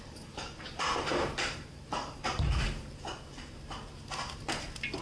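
Scattered light clicks and knocks of a plastic oil bottle and an aluminium kadai being handled while oil is poured into the empty pan, with one dull thump about two and a half seconds in.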